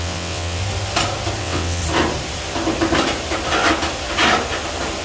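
Scattered light clinks and knocks of tools or parts being handled during car bodywork. A steady low hum underneath fades out about one and a half seconds in.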